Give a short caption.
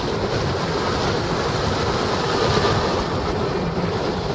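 Steady rush of flight wind on a hang glider-mounted camera's microphone, swelling and easing a little as the airflow buffets.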